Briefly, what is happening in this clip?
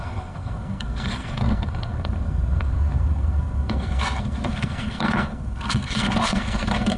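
Pages of a large photobook being turned by hand: paper rustling and sliding.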